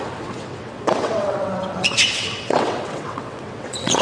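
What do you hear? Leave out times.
A long hard-court tennis rally.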